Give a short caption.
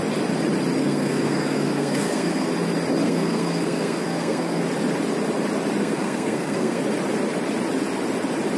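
Shallow river running over rocks: a steady rush of water.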